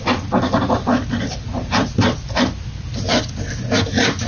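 Pencil drawing on a sheet of paper: a run of short, faint strokes, about three a second, each a brief rasp of lead on paper.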